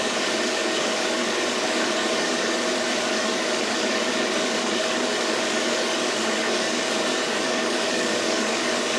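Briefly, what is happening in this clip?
Steady mechanical whir of a running film projector, with a constant hum tone and no change throughout.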